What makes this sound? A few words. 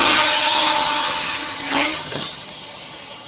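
propeller motor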